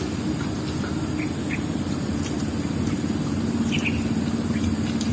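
Outdoor ambience: a steady high insect drone over a low rumble, with a few short faint bird chirps.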